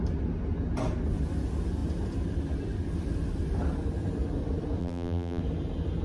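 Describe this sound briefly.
Train carriage running along the track, heard from inside the cabin.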